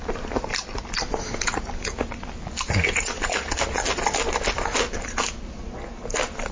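Biting and chewing a raw green chili pepper, picked up close by a lapel microphone: a steady run of crisp, irregular crunches and wet mouth clicks.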